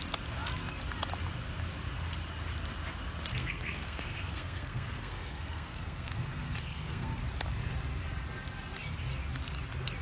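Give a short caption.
Puppies suckling at their mother's teats, with scattered soft smacking clicks.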